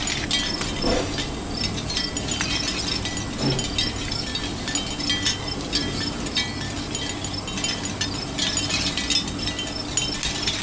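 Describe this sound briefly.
Light tinkling and clicking of the small metal parts of a miniature finger bike as they are handled and taken apart with tweezers and a screwdriver, with a few sharper ticks.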